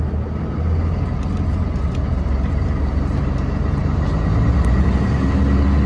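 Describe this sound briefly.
Mercedes-Benz O405NH city bus engine running under way, heard from inside the cabin: a deep rumble whose pitch rises and drops several times as the bus speeds up and shifts gear.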